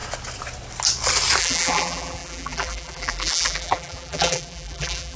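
Packaging crinkling and tearing as a pair of tweezers is unpacked, for about a second, followed by one loud sharp click near the middle and a few fainter clicks shortly after.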